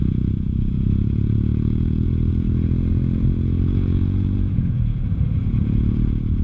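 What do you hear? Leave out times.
A Bosuer 250cc dirt bike's single-cylinder four-stroke engine running under load while riding, its pitch rising and falling with the throttle.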